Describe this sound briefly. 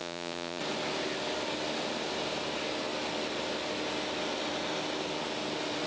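Steady drone of a Cessna 152's four-cylinder Lycoming engine and propeller in level flight, heard inside the cabin with wind rush over it. Engine speed holds constant throughout.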